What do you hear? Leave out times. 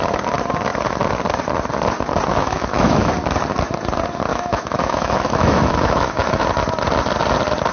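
Firecrackers going off in a dense, continuous run of sharp bangs and crackles.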